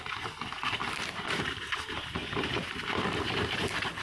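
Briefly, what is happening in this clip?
A fingertip rubbing rapidly back and forth over the glossy clear coat of a plastic model car body, buffing it with coarse polishing compound.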